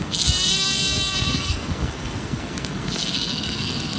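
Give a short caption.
Zwartbles lambs bleating: four high calls.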